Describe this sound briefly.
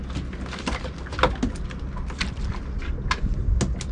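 Irregular clicks and knocks from unhooking mackerel off a string of feathers and handling the rod and rig in a small fibreglass boat, over a steady low rumble of wind and water.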